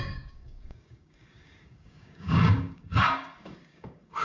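Long steel tire irons scraping and knocking against a steel wheel rim and the rubber tire bead as they are worked out of the tire: two short sounds about half a second apart past the middle, and a shorter third near the end.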